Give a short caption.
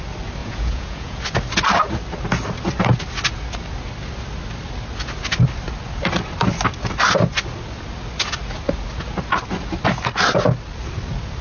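Irregular clusters of light clicks, taps and knocks from handling a dip-style electric crepe maker and peeling thin crepe wrappers onto a wooden board.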